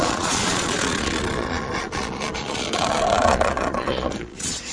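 Black Sharpie marker drawing circles on a sheet of paper, the felt tip rubbing and scratching across the paper in a few strokes.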